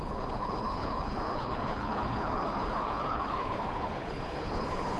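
Storm-force wind howling in a ketch's rigging over a steady rush of wind and sea, with a thin wavering whistle rising and falling in pitch.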